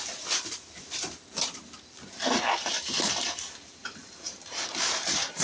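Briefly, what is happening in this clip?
Cardboard box being torn open by hand: scattered rips, crinkles and knocks of cardboard.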